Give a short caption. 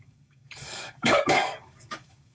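A person coughing.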